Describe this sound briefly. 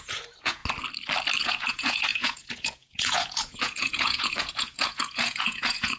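Close-miked chewing of chewy, wide glass noodles in a mouthful of malatang, with wet, sticky mouth clicks and squishes. It comes in two long stretches.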